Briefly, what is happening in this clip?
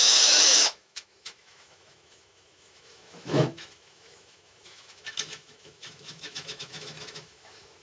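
Electric drill boring holes in steel.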